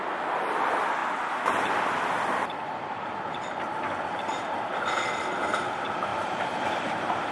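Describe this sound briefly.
Low-floor electric tram running past through a street junction over steady city traffic noise.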